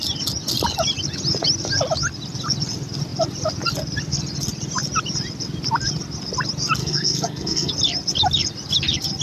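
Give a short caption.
Young francolin (Dakhni teetar) chicks give soft, scattered chirps and short downslurred peeps as they forage.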